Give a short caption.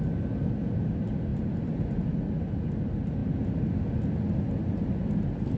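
Steady cabin noise inside an Airbus A320 descending on approach: the engines and the airflow make a deep, even rumble through the fuselage.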